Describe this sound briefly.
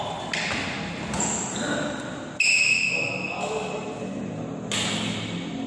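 Badminton play in a large echoing hall.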